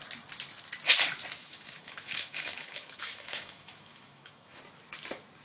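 Foil booster-pack wrapper crinkling and crackling as it is torn open and handled, the loudest crackle about a second in. Softer rustling of the cards being handled near the end.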